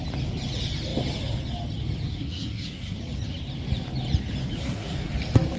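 Birds calling and chirping on and off, with a few light knocks.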